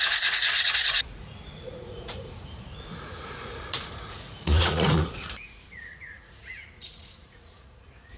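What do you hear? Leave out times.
A metal file rasping in quick, even strokes on a small cast-iron part of a Stanley 75 bullnose plane.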